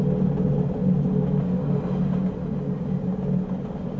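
Steady low rumble of a train in motion, heard from inside a passenger coach.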